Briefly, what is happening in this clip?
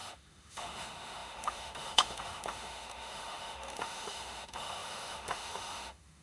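Electric servo actuators driving the throttle and mixture levers.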